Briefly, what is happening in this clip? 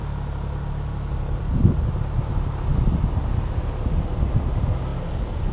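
John Deere tractor's diesel engine running steadily as the tractor pulls a forage loading wagon past.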